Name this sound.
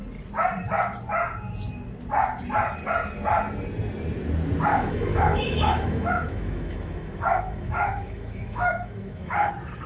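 chicken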